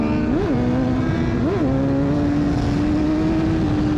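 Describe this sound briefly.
Sport motorcycle engine running at a steady road speed.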